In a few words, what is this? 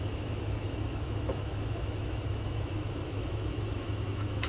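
humming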